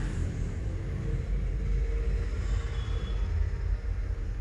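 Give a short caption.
A steady low background rumble.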